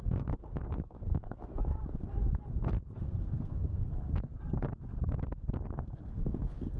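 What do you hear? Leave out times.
A racehorse galloping, with a steady run of hoofbeats on turf and a dirt track, heard from the saddle.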